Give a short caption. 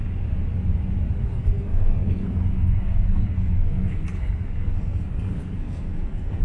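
Steady low rumble of a car on the road, heard from inside the cabin.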